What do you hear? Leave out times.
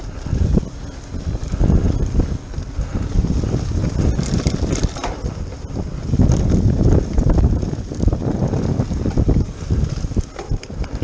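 Mountain bike ridden fast over a rocky dirt and gravel trail: a continuous rough rumble of tyres and frame over stones, broken by frequent sharp rattles and knocks as the bike jolts over rocks, with wind buffeting the microphone.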